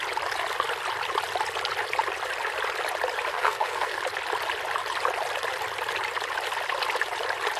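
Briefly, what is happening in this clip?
Water running and trickling steadily, with many small splashes throughout.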